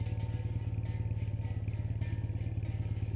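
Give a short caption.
Triumph parallel-twin motorcycle engine idling steadily at low revs, close to the microphone.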